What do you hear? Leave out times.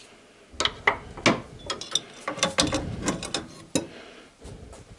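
Irregular metallic clicks and knocks of a wrench working on the camshaft pulley bolt of a Honda D17A engine as the bolt is broken loose, with the pulley braced by a holding tool.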